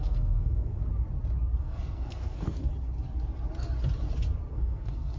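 Steady low rumble of a car heard from inside its cabin, the engine running.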